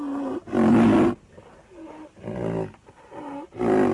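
Deep animal roars and growls: a run of short, loud calls about one a second, with lower moaning tones between them.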